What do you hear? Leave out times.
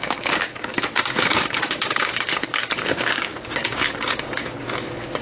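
Crinkling and rustling of a plastic cat-treat pouch being handled and opened, with treats tipped out: a dense run of irregular crackles and small clicks.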